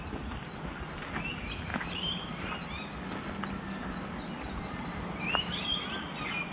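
Wild birds calling in bushland: quick chirps and short trills throughout, over a thin high steady whistle held for about six seconds. Footsteps crunch now and then on a gravel fire trail.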